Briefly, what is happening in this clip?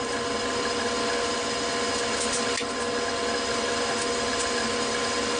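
Aerosol spray paint can hissing in two short bursts.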